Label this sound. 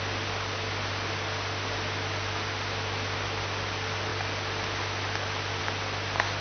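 electrical hum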